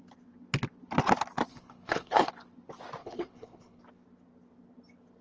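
Card packaging and hard plastic card cases handled: a cluster of crinkling, crunching and clicking noises starting about half a second in and lasting about three seconds.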